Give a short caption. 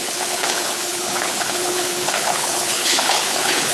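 Oyster sorting machine running with a steady hiss and a faint hum, and oyster shells clicking and clattering on its metal mesh conveyor.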